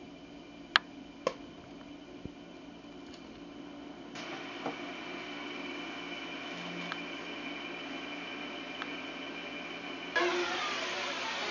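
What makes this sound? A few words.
machine hum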